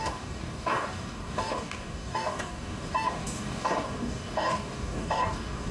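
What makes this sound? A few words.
heart monitor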